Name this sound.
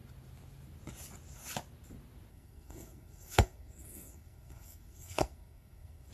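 trading cards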